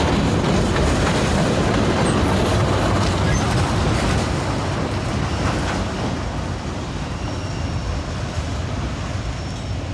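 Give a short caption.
A loaded freight train of autorack cars rolling past: a steady heavy rumble of wheels on rail with clickety-clack.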